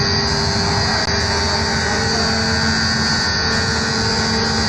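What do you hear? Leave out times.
Steady, loud mechanical drone on a ferry's vehicle deck, from engines and machinery running, with several steady hums and no change in level.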